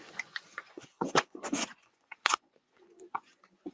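Irregular clicks and knocks close to the microphone, with a cluster of loud ones between about one and two seconds in and a sharp single one about halfway.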